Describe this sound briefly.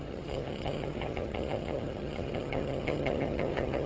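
Chairlift running.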